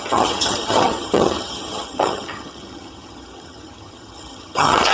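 A paintbrush dabbing paint onto a wall in a few faint, soft strokes, then a louder brushing scrape near the end.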